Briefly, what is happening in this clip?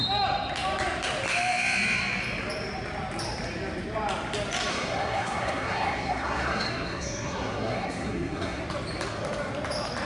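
Basketball bouncing on a hardwood gym floor during play, mixed with shouts from players and spectators, echoing around a large gymnasium.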